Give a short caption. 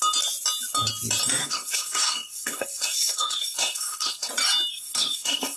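A spoon stirring and scraping vegetables in a steel pot.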